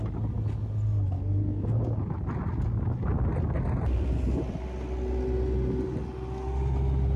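Diesel engine of a Gehl 540 compact wheel loader running as it drives along the feed alley. About a third of the way in comes a stretch of scraping as its front feed-pusher blade shoves silage over the concrete. The engine grows louder near the end.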